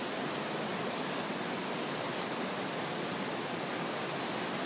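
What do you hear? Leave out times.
Steady, unbroken rushing of the Iguazu Falls, a very large waterfall, as the river pours through rapids and over the brink.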